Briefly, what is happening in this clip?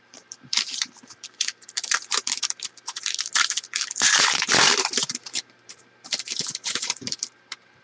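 Trading card packs and cards being handled: wrappers crinkling and tearing and cards clicking and sliding against each other, in several short bursts with quiet gaps between.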